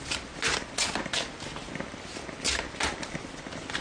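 A deck of tarot cards being shuffled by hand: a series of short, sharp snaps and slaps of the cards, loudest about half a second in and again near three seconds.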